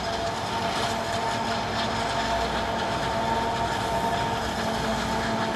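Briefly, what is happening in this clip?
John Deere 7450i self-propelled forage harvester running under load while chopping maize: a loud, steady machine whine with several pitches over dense engine and crop noise.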